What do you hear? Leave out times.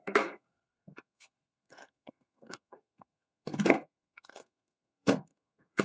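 Short handling noises from a cloth strainer bag of wet blended cabbage being shaken out and laid in a bowl: about eight brief bursts with quiet between.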